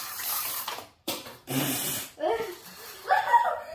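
Two short rushes of hissing noise in the first half, then a brief voice-like sound near the end.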